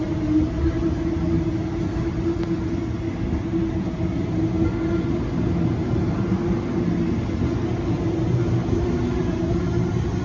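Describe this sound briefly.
Sydney Trains Waratah double-deck electric train moving slowly alongside the platform, giving a steady low hum from its motors and on-board equipment.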